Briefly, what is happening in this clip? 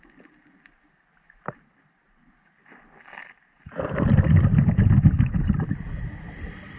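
Scuba diver breathing underwater through a regulator.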